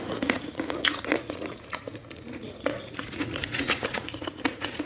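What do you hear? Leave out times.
Close-miked eating: wet chewing and mouth sounds with crunchy bites of finger millet dhido and spicy potato curry, over a dense run of small clicks and smacks.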